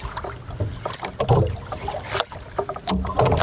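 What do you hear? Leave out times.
Water slapping and lapping against a small outrigger boat's hull, with irregular knocks and clicks from the boat and some wind on the microphone.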